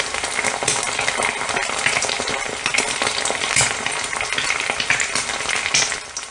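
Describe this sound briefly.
Food frying and sizzling in a pan while being stirred with a metal ladle.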